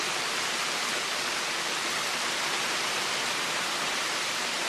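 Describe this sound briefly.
Heavy tropical downpour: a steady hiss of rain pelting a river surface and the forest canopy.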